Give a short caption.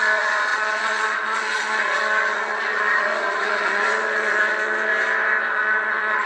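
Engines of several small H Production race cars running hard around the circuit, a steady overlapping mix of engine notes. Heard thin, with no low end, as if played back through a television speaker.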